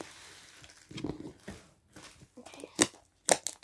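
Hands squishing and stretching a thick, glossy slime with small beads mixed in, giving soft sticky crackling and three sharp pops in the last second and a half.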